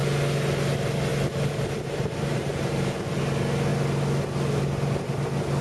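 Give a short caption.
Motorboat engine running steadily at cruising speed, a constant drone over the rush of water and wind on the microphone.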